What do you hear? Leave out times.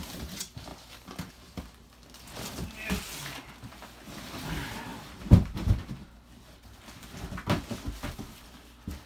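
A large cardboard box being torn open and pulled apart by hand: many short, sharp rips and knocks of cardboard at irregular intervals.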